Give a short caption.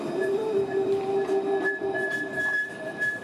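Alstom Citadis low-floor electric tram running past close by: a steady electric whine that steps up and down in pitch over a rolling rumble.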